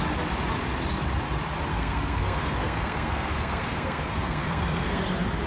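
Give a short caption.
Tow trucks' engines running in the street, with a steady low rumble.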